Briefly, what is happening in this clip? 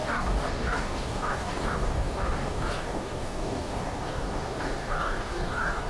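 Farmyard fowl calling on and off in short, repeated calls, with a few longer held calls, over quiet outdoor background.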